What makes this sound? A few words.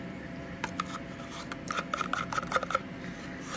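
spoon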